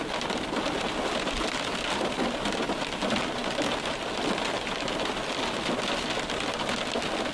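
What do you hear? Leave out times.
Steady rain on a windowpane, many small raindrops tapping against the glass.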